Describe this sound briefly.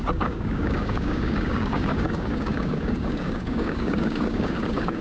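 Wind buffeting the microphone of a handlebar-mounted action camera on a mountain bike descending at speed, over tyres rolling on rocky dirt and the bike rattling, with scattered small clicks and knocks.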